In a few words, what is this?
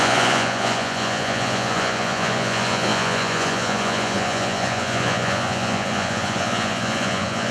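truck engine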